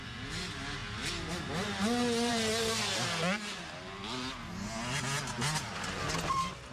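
Small youth dirt bike engines revving as riders go past on a trail, the pitch climbing and dropping again and again with throttle and gear changes. One rev is held for about a second early on, and a quick rising rev comes near the end.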